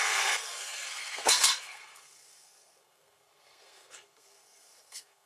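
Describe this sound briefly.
Steel being worked by hand at a metal workbench.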